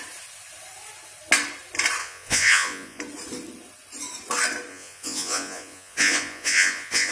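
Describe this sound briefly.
A metal spoon scraping and clinking against a metal kadhai as fried vermicelli is stirred in heating milk.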